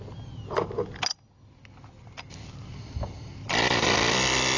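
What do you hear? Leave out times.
Battery-powered hydraulic press tool crimping ZoomLock press fittings onto copper refrigerant line.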